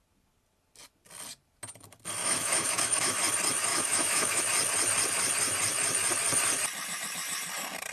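A glass tumbler knocked down onto wet sandpaper a couple of times, then rubbed hard across the abrasive: a loud, continuous gritty scraping that starts about two seconds in and eases slightly near the end.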